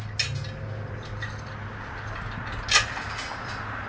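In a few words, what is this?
car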